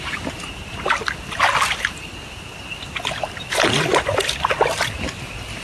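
Creek water splashing and sloshing in short spells, once around a half to one and a half seconds in and again, louder, around three and a half to four and a half seconds in.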